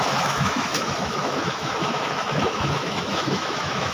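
Steady rushing of water flowing down a concrete irrigation channel below a sluice gate.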